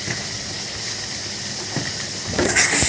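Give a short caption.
Masala paste sizzling in a metal kadhai with a steady hiss.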